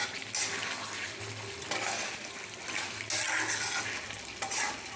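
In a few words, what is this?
stirring pan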